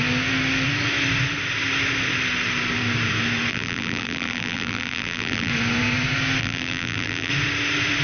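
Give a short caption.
Snowbike engine running at riding speed.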